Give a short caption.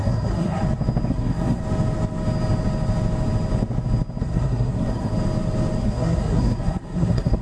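Tour helicopter's engine and rotor heard from inside the cabin: a loud, steady rumble with a steady whine over it.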